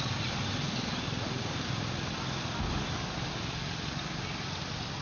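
Steady low rumble of background road traffic, with a brief low thump about two and a half seconds in.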